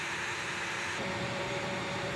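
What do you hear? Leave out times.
A-10 Thunderbolt II's TF34 turbofan engines running on the ramp: a loud, steady jet rush with whining tones. The sound shifts suddenly several times.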